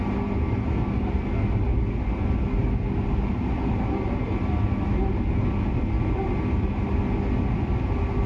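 103 series electric train running at a steady speed: its MT55A traction motors whine at an unchanging pitch over the low rumble of the wheels on the rails.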